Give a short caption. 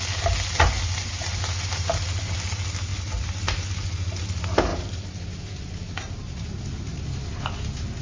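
Onion chunks sizzling in a little oil in a nonstick frying pan, stirred and scraped with a spatula.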